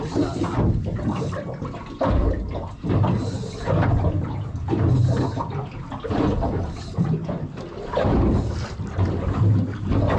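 Water sloshing and slapping against a small boat's hull in irregular surges, the loudest about seven and a half seconds in.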